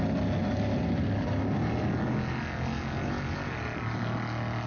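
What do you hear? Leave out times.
Engine of a stretched square-body Chevy mega mud truck running hard under load as it drives through a mud bog, with mud and water slinging off its big tires.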